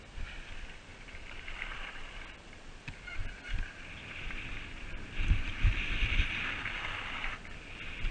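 Mountain bike rolling fast down a gravel path: tyres crunching and hissing on the gravel, the bike rattling and knocking over bumps, with a cluster of heavier thumps a little past halfway, and wind on the camera microphone.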